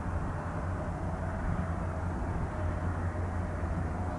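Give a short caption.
Boeing 777-300ER's twin GE90 turbofans on final approach: a steady low rumble with a faint hum above it, slowly getting louder as the jet nears.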